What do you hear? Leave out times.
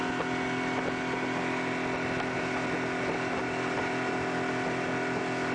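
Motorboat engine running steadily at speed while towing a tube, a constant hum with the rush of the churning wake beneath it.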